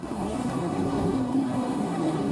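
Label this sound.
bus horn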